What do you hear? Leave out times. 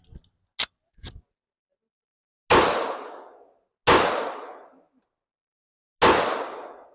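A few light knocks.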